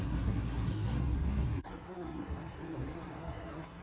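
Tuff truck pickup engines running hard on a dirt course: a loud, deep engine rumble, then a sudden cut about one and a half seconds in to another truck's engine, running somewhat quieter with a steady whine over it.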